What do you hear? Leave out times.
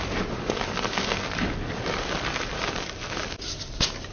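Block of dyed gym chalk being crushed and crumbled, a steady dry crunching with many sharp crackles and snaps scattered through it.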